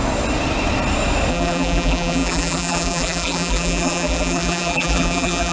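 Southeastern Class 465 Networker electric multiple unit starting to pull away from the platform. A steady low rumble runs under a higher whine that comes in about two seconds in and holds.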